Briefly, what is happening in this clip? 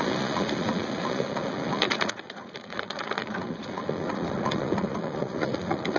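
Heavy rain on the car and tyres hissing through standing water on a flooded road, heard from inside the moving car.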